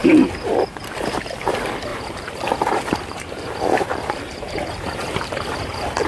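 Wading through shallow water and wet marsh grass: irregular splashes, swishes and small knocks, with a high, evenly pulsing chirp running behind them.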